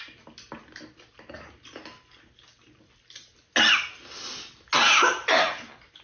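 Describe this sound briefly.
A woman coughing hard at the table.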